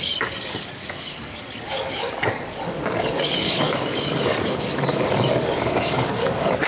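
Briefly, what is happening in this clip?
Skateboard on concrete: several sharp clacks of the board's tail and deck striking the ground during kickflip attempts.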